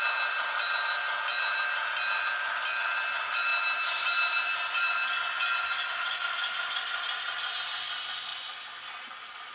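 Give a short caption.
HO-scale Southern Pacific diesel switcher model running along the layout track.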